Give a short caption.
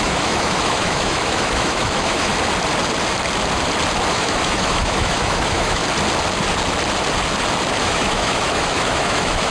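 Mountain river flowing, a steady, even rush of water.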